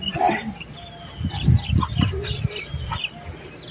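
Dog growling in a few short, low bursts in the middle while tugging on a rope toy. Small birds chirp throughout.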